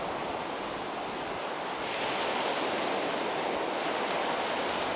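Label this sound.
surf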